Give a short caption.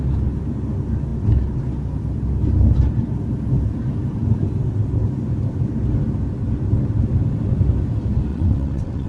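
Road and engine noise inside a moving car's cabin: a steady low rumble.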